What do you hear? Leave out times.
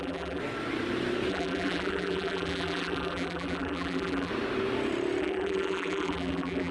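Street traffic: a steady hum of road noise.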